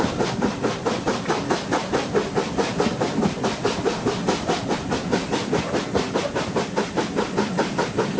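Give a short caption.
LMS Black Five two-cylinder steam locomotive 45212 working along under steam.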